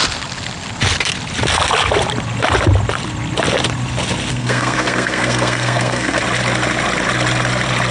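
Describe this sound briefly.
Small forest brook trickling over stones.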